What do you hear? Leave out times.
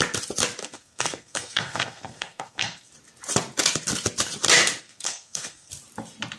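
A tarot deck being shuffled and handled.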